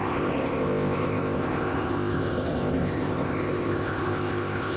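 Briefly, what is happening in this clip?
Yamaha Aerox 155 scooter accelerating through its CVT, which has a newly fitted JVT pulley set.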